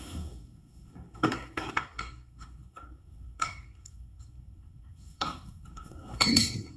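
A hand tool clinking and knocking against metal around an engine block's crankcase vent tube as it is being loosened: a short rustle at the start, then a few separate clicks, the loudest near the end with a brief metallic ring.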